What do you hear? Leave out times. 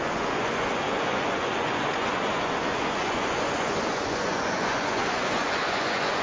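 Steady wash of ocean surf.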